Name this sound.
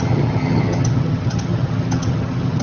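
computer mouse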